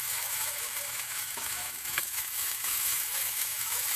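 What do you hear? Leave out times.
Raw potato slices frying in hot oil in a frying pan: a steady sizzling hiss with frequent small crackles and pops as more slices are laid in.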